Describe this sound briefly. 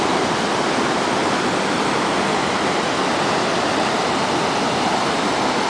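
A stepped river waterfall cascading over rock ledges: a steady, unbroken rush of white water.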